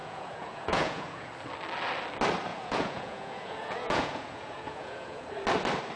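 Aerial firework shells bursting overhead: about half a dozen sharp booms at uneven intervals, two in quick succession near the end.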